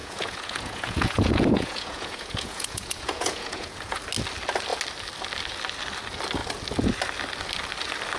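Bicycle tyres rolling over a loose gravel road, a steady crunch dotted with small clicks and pops from stones. About one and a half seconds in there is a heavier bump and rattle.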